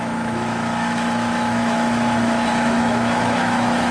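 Antique fire truck's engine running at steady revs, getting louder over the first few seconds, then holding.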